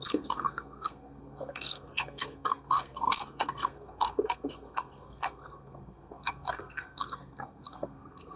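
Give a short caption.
Someone chewing freshly popped popcorn.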